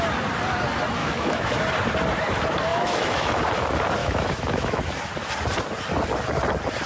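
Storm wind gusting hard against the microphone, rising and falling in loudness, with a voice calling out in drawn-out cries over it during the first half.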